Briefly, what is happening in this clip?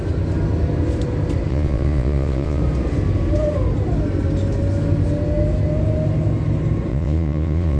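Scania K280UB city bus heard from inside the cabin while under way: its rear-mounted diesel engine and drivetrain running with a steady low rumble, overlaid by faint whining tones that fall and rise in pitch a few times as the bus slows and picks up speed.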